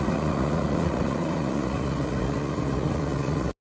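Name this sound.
diesel truck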